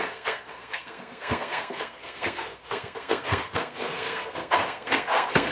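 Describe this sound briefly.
Rigid foam insulation board rubbing and scraping as it is pushed and worked by hand into the gap under a window air conditioner, with irregular light knocks against wood.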